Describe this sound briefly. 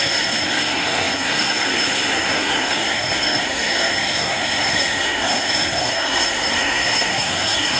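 Twin turbofan engines of a Cessna 680 Citation Sovereign running at taxi power: a steady jet whine with a thin high tone over a rushing noise.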